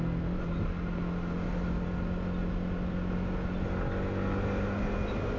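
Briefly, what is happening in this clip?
Yamaha MT15's 155 cc single-cylinder engine running at a fairly steady cruising speed. Its pitch shifts a little in small steps with the throttle, over a steady low rush from riding.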